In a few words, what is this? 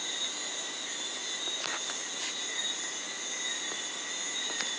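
room tone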